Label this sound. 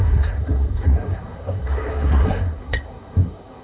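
sewing machine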